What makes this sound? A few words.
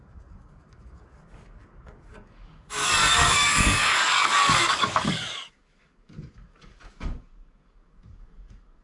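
hammer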